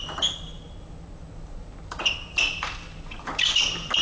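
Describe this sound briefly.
Table tennis ball clicking off the table and the players' bats in short service-and-return rallies.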